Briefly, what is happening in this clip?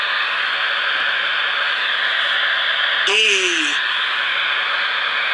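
Steady static hiss from a smartphone's speaker, the ghost-portal app's background.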